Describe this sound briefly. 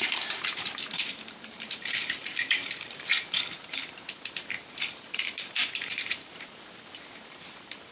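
Plastic parts of a Transformers Combiner Wars Defensor action figure clicking and rattling as it is handled and posed, in irregular bursts of sharp clicks.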